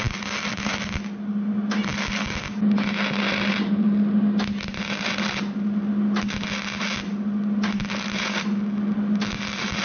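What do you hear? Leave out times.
Hobart 140 wire-feed MIG welder running flux-core wire, its arc crackling and sputtering in repeated trigger bursts while plug welds are laid into sheet steel.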